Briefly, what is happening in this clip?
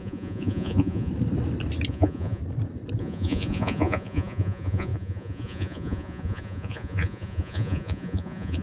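Tandem mountain bike descending dirt singletrack: a steady low rumble of the ride, with scattered clicks and rattles from the bike throughout.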